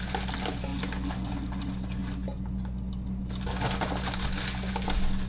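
Paper bag of biscuit mix rustling and crinkling as a measuring cup scoops dry mix out of it, busiest about half a second in and again near the end.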